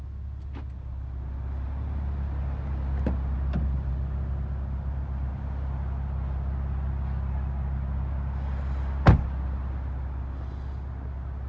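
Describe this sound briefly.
Steady low hum of the 2018 Porsche Macan GTS's twin-turbo V6 idling, heard from inside the cabin.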